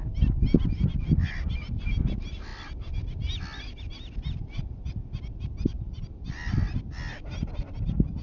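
A flock of waterbirds calling, many short calls repeated and overlapping throughout, over a heavy low rumble of wind on the microphone.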